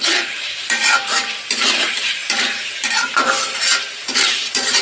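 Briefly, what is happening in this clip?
Metal spatula stirring and scraping a spice paste in a hot pan while the paste sizzles and spatters from a little water just added to fry down the masala.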